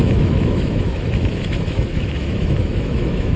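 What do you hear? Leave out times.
Mountain bike rolling over a bumpy dirt trail: a steady rumble of wind on the microphone and tyres on dirt.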